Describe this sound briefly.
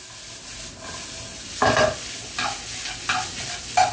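Fried rice sizzling in a frying pan over a gas flame while a spatula stirs and scrapes it, the rice being stir-fried until dry.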